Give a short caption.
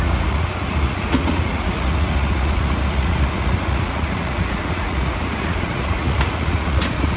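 Ford Raptor pickup truck's engine running steadily at low speed, a low rumble, as the truck reverses a trailer into the water.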